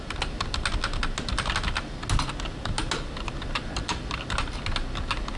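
Typing on a computer keyboard: a run of irregular keystroke clicks, with a couple of louder key presses about two and two and a half seconds in.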